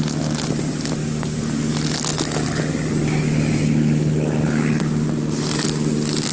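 A steady low mechanical hum with scattered crackles and rustles over it.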